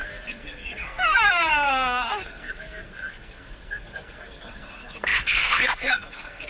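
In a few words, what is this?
human voice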